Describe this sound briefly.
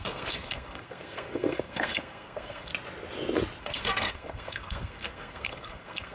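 Close-up eating sounds: a man chewing and lip-smacking a mouthful of frog curry eaten by hand, a run of short wet clicks and smacks.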